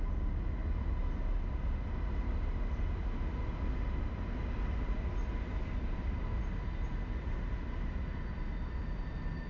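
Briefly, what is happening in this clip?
A train crossing a steel railway bridge: a heavy, steady rumble.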